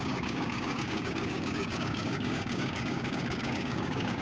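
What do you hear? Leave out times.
Ilyushin Il-14T's left Shvetsov ASh-82T 14-cylinder radial piston engine running steadily in a ground run.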